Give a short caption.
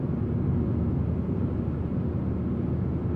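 Car driving at motorway speed: a steady, low rumble of road, tyre and engine noise.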